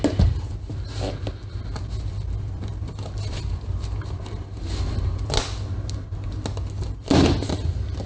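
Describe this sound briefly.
White plastic packing straps on a cardboard box being cut with a knife.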